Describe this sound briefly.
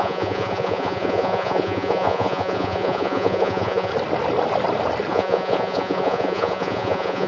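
Small mountain stream cascading over mossy rocks and splashing into a shallow rock pool: a steady, even rush of falling and churning water.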